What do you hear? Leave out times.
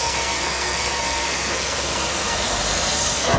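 Hot-water carpet extraction wand being pushed and pulled over carpet: a steady hiss of spray and vacuum suction with a thin high whine.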